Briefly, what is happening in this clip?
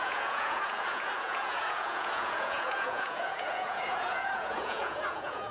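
Sitcom studio audience laughing steadily at length.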